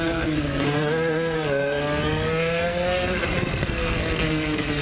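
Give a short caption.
Tony Kart CR80 six-speed shifter kart's two-stroke engine at racing speed, its pitch climbing through the gears with a sudden drop at each upshift, falling away as it slows for corners and climbing again as it accelerates out.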